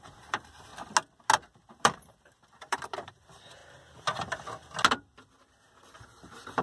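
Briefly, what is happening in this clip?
Plastic center dash bezel of a 2004 Dodge Ram 2500 being pulled loose by hand: its retaining clips let go in a series of sharp snaps and clicks, with plastic scraping in between.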